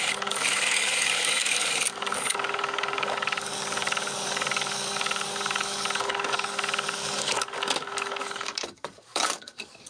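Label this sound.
drill press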